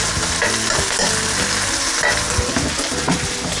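Spinach and bean sprouts sizzling in hot sunflower oil in a stir-fry pan as they are tossed, with a few sharp clicks of the utensil against the pan.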